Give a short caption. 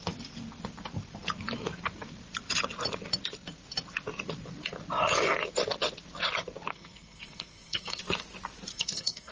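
Close-miked eating of braised crucian carp: chewing, lip-smacking and sucking the flesh off the fish, with many small wet clicks and a few louder sucking slurps.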